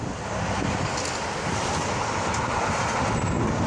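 Road traffic passing, the tyre and engine noise of passing cars swelling through the middle, with gusty wind buffeting the microphone.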